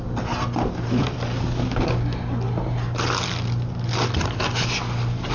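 Handling noises from a plastic robot vacuum cleaner and its brush attachment: scrapes, rustles and a few sharp clicks spread through, over a steady low hum.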